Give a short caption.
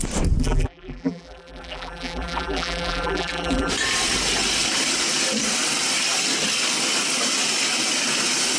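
A vegetable peeler scraping strips off a burdock root into a steel bowl, a run of short scrapes and clicks.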